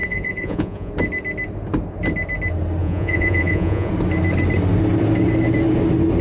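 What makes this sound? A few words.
car warning chime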